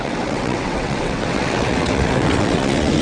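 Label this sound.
ocean waves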